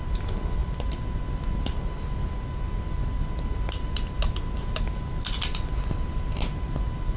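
Scattered light clicks and taps of a red craft knife worked against a diamond painting canvas and its plastic film. There is a quick run of clicks about five and a half seconds in and a sharper click near seven seconds.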